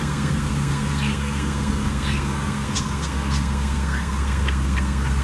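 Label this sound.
ambient rumble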